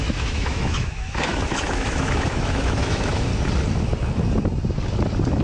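Wind buffeting the microphone over the rumble of mountain bike tyres rolling fast on loose dirt and gravel, with many small clicks and rattles from the bike and stones. A brief lull in the higher sounds comes about a second in.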